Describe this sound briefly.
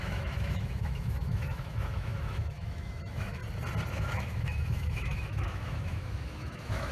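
Zürich trams running past close by on street track: a strong, steady low rumble of wheels on rail.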